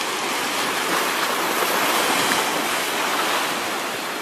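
Ocean surf washing and breaking against a rocky shoreline ledge: a steady rushing hiss that swells a little about a second in and eases toward the end.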